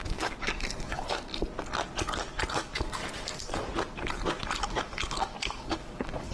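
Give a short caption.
Close-miked eating sounds: steady wet chewing with many small crisp bites and crackles, as raw red chili peppers and chili-coated enoki mushrooms are bitten and chewed.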